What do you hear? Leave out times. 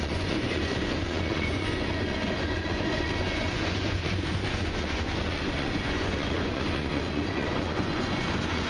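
Freight cars of a long mixed freight train (covered hoppers, tank cars and boxcars) rolling past close by: steel wheels running over the rails in a steady rumble that keeps an even loudness throughout.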